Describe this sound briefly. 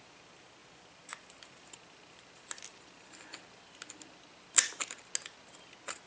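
Small metal clicks and taps from a pin-tumbler lock cylinder being worked by hand, as a tool is used to try to get the retaining clip off the back of the plug. The clicks are irregular.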